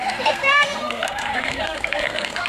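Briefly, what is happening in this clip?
Crowd of spectators and players cheering and calling out in many overlapping high voices as a runner reaches base.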